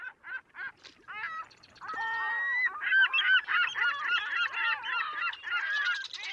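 Birds calling: a run of short, evenly repeated calls at first, then from about two seconds in many birds calling at once in an overlapping chorus.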